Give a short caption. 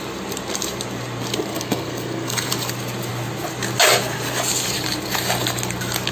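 Brown packing tape pulled off the roll in several noisy pulls.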